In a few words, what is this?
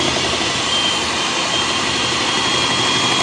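hand mixer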